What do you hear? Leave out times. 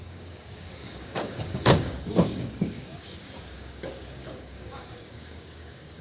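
Electric 1/10-scale radio-controlled USGT touring cars running on an indoor carpet track, their motors giving faint rising and falling whines over a steady low hum.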